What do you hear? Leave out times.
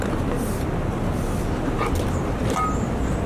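Large kitchen knife cutting lamb fat on a wooden cutting board: about six short, sharp knocks of the blade against the board at uneven intervals, over a steady low background noise.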